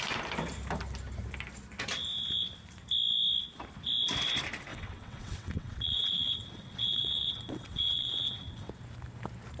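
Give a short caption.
Simplex 4100U fire alarm system sounding a high-pitched tone in the temporal-three evacuation pattern: three short beeps, a pause.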